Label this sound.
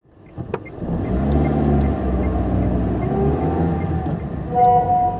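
car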